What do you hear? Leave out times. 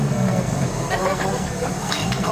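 A vehicle engine idling steadily, its low hum constant, with voices faint in the background.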